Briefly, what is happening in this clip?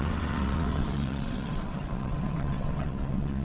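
Steady wind buffeting and road rumble picked up while riding a bicycle along a road.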